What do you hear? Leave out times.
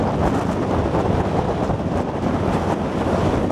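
Heavy storm surf breaking and crashing continuously on a rocky shore, a steady roar of churning water. Strong wind is buffeting the microphone.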